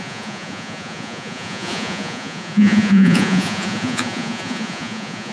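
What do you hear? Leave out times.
Scattered sharp single clicks of a computer mouse and keyboard over faint steady hiss.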